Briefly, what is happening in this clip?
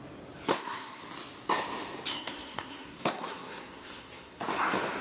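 Tennis rally.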